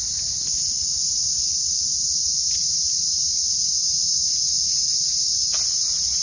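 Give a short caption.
Insect chorus: a loud, steady, high-pitched shrill drone that holds unbroken, with a few faint clicks.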